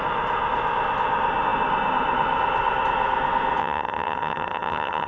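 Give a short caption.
HO scale model EMD F3A diesel locomotive running with a train of hopper cars. Its DCC sound gives a steady diesel engine drone along with the noise of the train rolling on the track.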